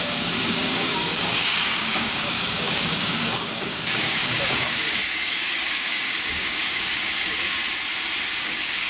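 Steam locomotive letting off steam: a steady, loud hiss that dips briefly about three and a half seconds in and comes back louder.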